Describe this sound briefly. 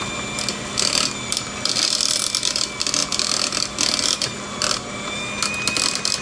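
KitchenAid electric hand mixer running, its wire beaters whipping boiled potatoes and milk in a stainless steel pot: a steady motor whine with frequent clicking and clatter as the beaters knock against the pot.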